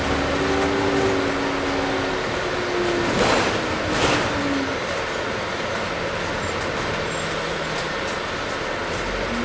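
Onboard cabin noise of a Volvo Olympian double-decker bus on the move: the engine and drivetrain whine steadily, then ease slightly lower in pitch. Two short, louder rattles come about three and four seconds in.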